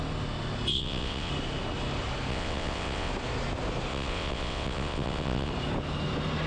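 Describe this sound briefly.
BMW sport motorcycle's engine running on the move, its pitch rising and falling with the throttle, over a steady rush of wind and road noise in city traffic.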